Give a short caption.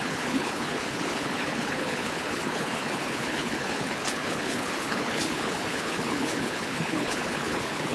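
Shallow rocky stream running steadily over stones.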